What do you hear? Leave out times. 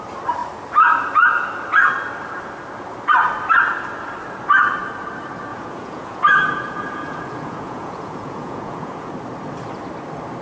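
A dog barking in short bursts of two or three barks.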